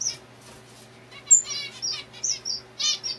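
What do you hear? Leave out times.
Several caged zebra finches calling and chirping in short repeated notes.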